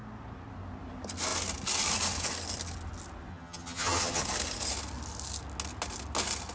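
Small pebbles clattering against one another as handfuls are scooped up by hand, in irregular bursts of clicks starting about a second in.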